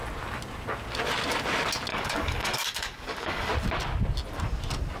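A series of sharp metallic clicks and knocks, the loudest cluster about halfway through: a bolt-action rifle being handled and shifted on top of a wooden barricade.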